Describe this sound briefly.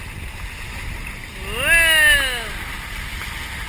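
Hobie Tandem Island sailing kayak running fast downwind through choppy water in strong wind: a steady rushing wash of water and wind.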